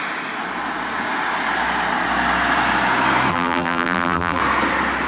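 A vehicle passing: a rushing noise with a low rumble that swells over a few seconds and then fades.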